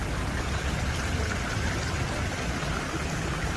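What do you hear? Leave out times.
Steady rushing of flowing water from a garden stream and waterfall.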